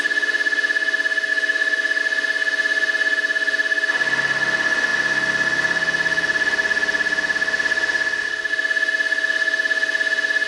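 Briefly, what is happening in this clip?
Deckel G1L engraving machine's spindle running with a steady high-pitched whine as an end mill takes a light 0.2 mm skim cut on the top face of a lathe tool holder.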